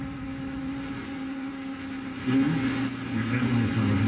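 FM static hissing from a vintage tube tuner played through an amplifier at low volume, with a steady hum under it, as the dial is tuned; about two and a half seconds in, a station's broadcast comes through over the static.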